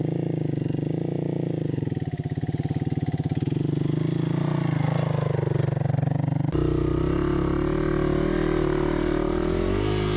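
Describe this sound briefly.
Hero Xpulse 200's single-cylinder engine running as the motorcycle is ridden along a dirt trail.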